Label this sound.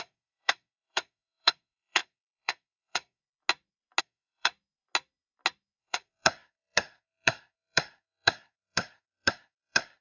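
metronome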